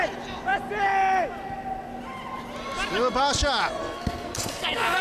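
Match commentary voices over the stadium sound of a football game, with two sharp thuds about three and four seconds in.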